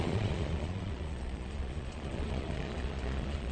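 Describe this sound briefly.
City street ambience: steady noise of road traffic.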